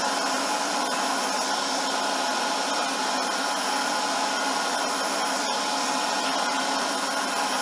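Lathe spinning a cast Alumilite resin pen blank while a turning tool cuts it to shape, played back at four times speed as a steady hiss with a few faint steady tones.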